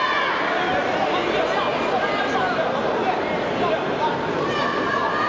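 Crowd of spectators in a hall shouting and calling out, many voices overlapping at once, some high and drawn out.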